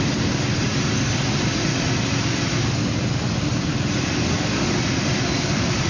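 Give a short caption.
An engine running steadily: a constant low rumble with an even hiss above it, loud and unchanging.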